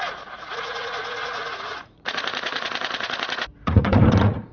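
Cordless impact driver tightening the screw of a worm-drive hose clamp onto a hose barb. It spins steadily for about two seconds, then breaks into a fast, even rattle of impacts for about a second and a half as the clamp draws tight. A brief loud, lower-pitched sound follows near the end.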